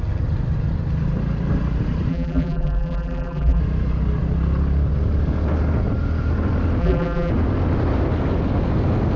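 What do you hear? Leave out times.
TVS Ntorq 125 scooter's single-cylinder engine running steadily under way, with wind rushing over the microphone.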